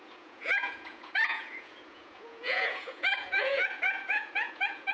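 Two young women laughing hard in short high-pitched giggles, spaced out at first and then in a quick run of about three to four a second from about halfway in.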